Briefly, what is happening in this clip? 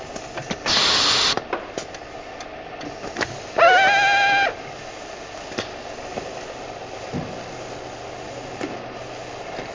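Electric hand drill.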